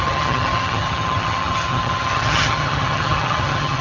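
A home-brewing recirculation pump runs steadily, sending strike water back into the electric kettle through a whirlpool arm. The sound is an even rushing hiss over a low hum with a thin steady whine, and a brief louder swish comes about two and a half seconds in.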